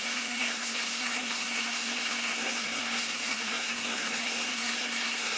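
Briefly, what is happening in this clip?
Electric mixer-grinder with a stainless steel jar running steadily at full speed, milling whole turmeric into powder.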